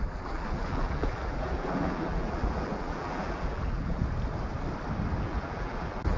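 Wind buffeting the microphone in uneven gusts, over the wash of small waves against the rock wall.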